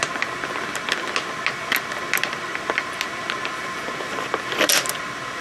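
Light metallic clicks and taps from a bicycle seatpost's saddle clamp being turned by hand and the saddle rails worked free of it, with one louder clack about four and a half seconds in.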